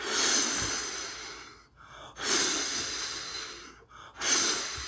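A man's voice imitating a fierce wind: three long blown whooshes through the mouth, each starting loud and trailing off, with short gaps between.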